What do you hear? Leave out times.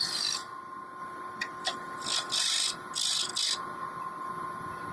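Hand-held gouge cutting a spinning wood blank on a lathe, shaping a tenon. There are several spells of hissing cutting.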